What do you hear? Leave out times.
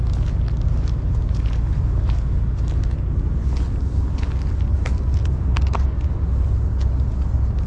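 A person's footsteps on grit-covered asphalt, walking along as light irregular ticks, over a steady low rumble.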